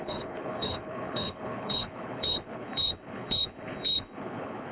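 Computer terminal beeping again and again, a short high beep about twice a second, each one louder than the last; the terminal is set to beep at every login to the lab's computer.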